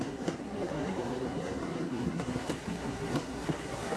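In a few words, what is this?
subway train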